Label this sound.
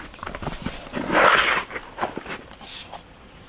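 dustpan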